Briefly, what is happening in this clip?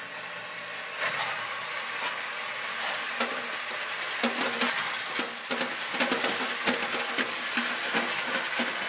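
Older MultiScreener 07 soil screener separating stones from soil: gravel and stones rattle and clatter on its metal screen, a dense continuous rattle.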